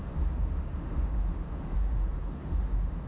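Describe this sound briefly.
Steady low engine and road rumble of a car as heard from inside the cabin, as it pulls away and drives along.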